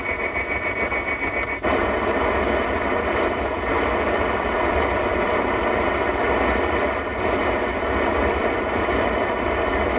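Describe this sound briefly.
Audi MMI Basic car radio's medium-wave (AM) receiver hissing between stations.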